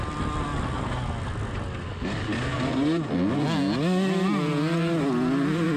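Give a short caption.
A 125cc motocross bike's engine heard close up on board, revving up and falling off again and again as the rider works the throttle and shifts around the track.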